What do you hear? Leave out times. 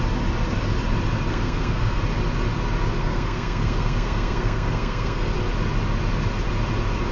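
Steady low machine hum heard inside an enclosed gondola of La Grande Roue de Montréal Ferris wheel as it turns.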